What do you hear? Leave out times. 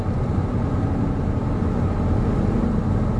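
A car's engine and tyres running steadily on the road while driving, with oncoming cars whooshing past several times.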